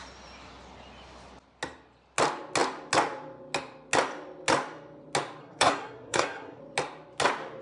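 Claw hammer striking a steel rod held against the shaft of a Yanmar raw water pump clamped in a bench vise, driving the shaft and bearings out of the pump housing. After a quiet couple of seconds come about fourteen sharp metal-on-metal blows, roughly two a second, each ringing briefly.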